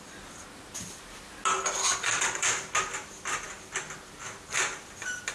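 Corrugated flexible metal pattern tubes clinking and rattling against the engine and frame as they are handled into place. The clatter starts about one and a half seconds in, comes thickest for a second or so, then thins to scattered clicks.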